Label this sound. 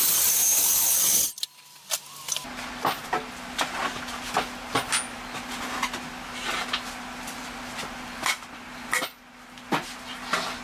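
circular saw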